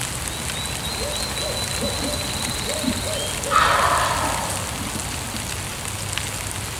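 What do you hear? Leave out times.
Steady light rain pattering on dry leaf litter in a forest.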